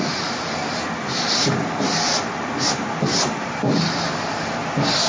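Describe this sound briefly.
Adhesive vinyl wrap being peeled from its backing paper and pressed onto an ATM panel by hand: paper rustling and a series of short rubbing swishes, with a few soft knocks.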